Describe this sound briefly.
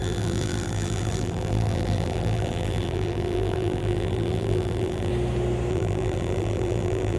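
Table saw running steadily with a constant motor hum while shallow saw kerfs are cut across a wooden board.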